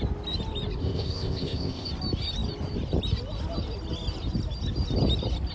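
A flock of birds calling with many quick, high chirps, over a low rumble.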